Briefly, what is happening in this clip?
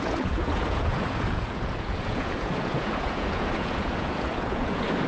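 River water rushing and splashing around a kayak in a shallow riffle, with paddle strokes in the water and wind buffeting the microphone.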